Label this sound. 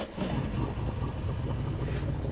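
jet ski engine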